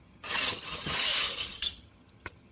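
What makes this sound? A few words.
plastic handling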